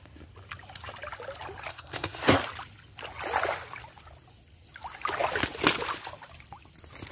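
River water sloshing and splashing around a man wading toward the bank, in uneven surges, with two sharp splashes or knocks about two and a half and five and a half seconds in.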